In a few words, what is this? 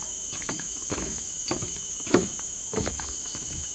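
footsteps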